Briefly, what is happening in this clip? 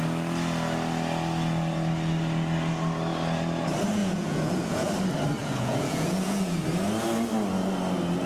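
Škoda Favorit rally car engine driven hard, revving up and dropping back over and over through gear changes and corners as it passes. It is loud throughout.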